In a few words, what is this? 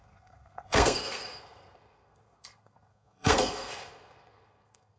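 pistol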